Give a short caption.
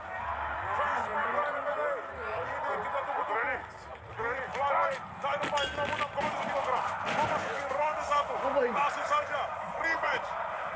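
Men's voices talking over the noise of an arena crowd.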